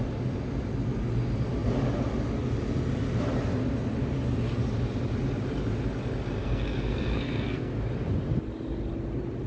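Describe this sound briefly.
Tower crane machinery running with a steady low hum and rumble as the jib slews.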